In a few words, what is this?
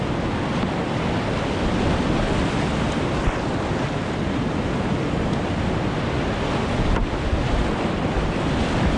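river rapids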